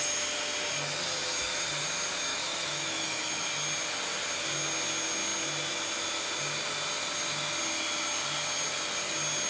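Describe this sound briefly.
Dyson DC21 Motorhead cylinder vacuum cleaner running steadily, its floor head on carpet: a constant loud motor whine with a high steady tone.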